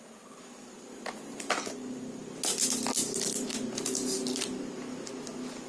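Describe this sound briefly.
A small parcel's packaging being handled and opened.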